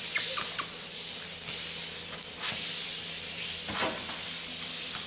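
Motorized treadmill running with a steady hum and hiss, a puppy walking on its belt, with irregular clicks and clinks over it; the loudest clink comes about four seconds in.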